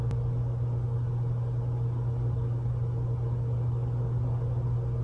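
Steady low hum with a faint even hiss, with one faint click just after the start: room tone, with no brush or palette sounds standing out.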